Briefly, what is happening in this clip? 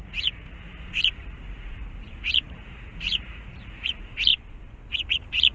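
House sparrows chirping.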